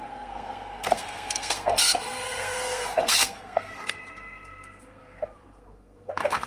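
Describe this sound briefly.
Citizen CX-W dye-sublimation photo printer running as it prints and feeds out a print, its motors whining with several steady tones.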